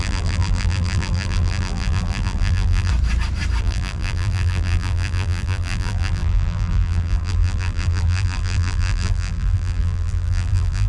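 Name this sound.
saw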